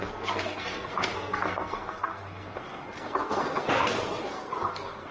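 Electric bike rattling and clattering over a rough, rocky surface inside a tunnel: many irregular sharp knocks and clicks over a steady rumble, with a low steady hum for the first half or so.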